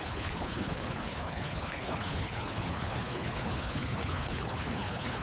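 Steady, loud hiss with no speech, a faint click or two in it.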